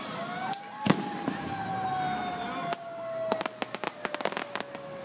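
Fireworks going off: sharp bangs, then a quick run of crackling reports from about three seconds in. Under them a fire truck siren winds slowly down in pitch.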